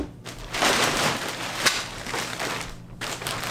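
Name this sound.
packaging wrap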